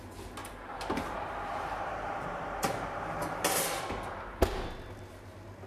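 Electric oven door opened and a perforated metal baking pan of chestnuts slid in with a few clicks and clinks, then the oven door shut with a sharp knock a little over four and a half seconds in. A steady rushing noise runs while the door is open.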